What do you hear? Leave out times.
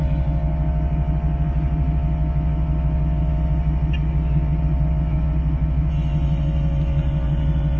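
1972 Chevy C10 pickup idling with a steady low rumble.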